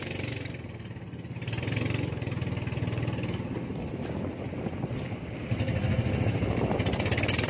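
Small fishing bangka's engine running steadily, louder from about five and a half seconds in as it throttles up.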